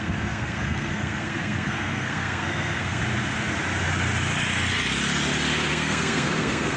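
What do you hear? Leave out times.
Street traffic.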